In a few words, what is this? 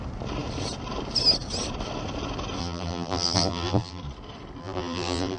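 wind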